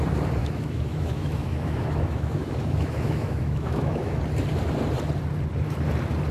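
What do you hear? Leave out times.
Wind blowing on the microphone, rising and falling in gusts, over a steady low hum.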